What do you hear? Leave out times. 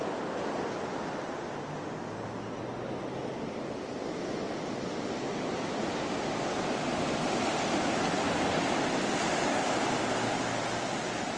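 Ocean surf washing onto a beach: a continuous rush of breaking waves that swells louder and eases back a few times.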